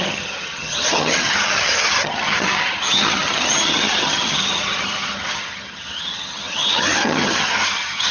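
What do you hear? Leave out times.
Electric radio-controlled monster truck motors whining, the pitch rising and falling repeatedly with the throttle.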